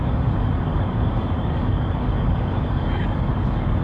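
Steady low rumble of outdoor city ambience, with faint distant voices mixed in.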